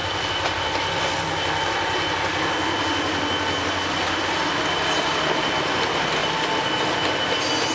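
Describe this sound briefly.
A Soviet-built M62 ('Gagarin') diesel locomotive approaches and passes with a steady low engine drone and thin high wheel squeal on the curve.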